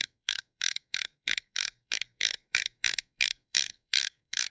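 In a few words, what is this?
clicks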